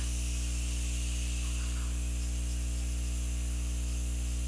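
Steady electrical mains hum with a low buzz and faint hiss, unchanging throughout; no distinct brush or paper sounds stand out.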